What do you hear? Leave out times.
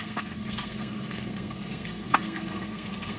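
Suzuki SX4's M16A four-cylinder engine idling steadily on its first run after the catalytic converter was removed, heard from inside the cabin. A few faint ticks.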